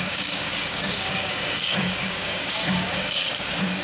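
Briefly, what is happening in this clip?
Metal-spinning lathe running, with a steel forming tool pressed against the spinning sheet-iron kettle body, scraping and rubbing on the metal in uneven bursts. A regular low beat from the machine runs underneath.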